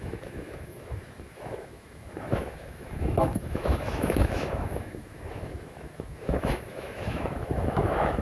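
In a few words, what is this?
bat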